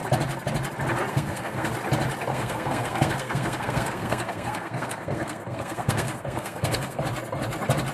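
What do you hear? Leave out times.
Engine of a 1926 Rumely M winch tractor running as the tractor drives slowly, with a steady, rhythmic beat.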